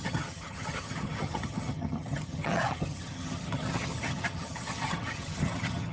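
Paper towel rubbing across a desktop, with rustling from the recording device brushing against clothing. A sharp knock comes just under two and a half seconds in and a smaller one about five and a half seconds in.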